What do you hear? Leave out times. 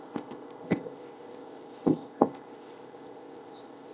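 Light clicks.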